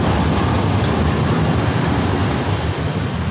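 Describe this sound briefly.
Steady vehicle noise, a continuous rumble with a low, wavering hum, with a few faint light clicks.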